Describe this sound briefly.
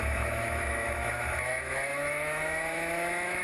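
Onboard sound of a racing kart's engine under way.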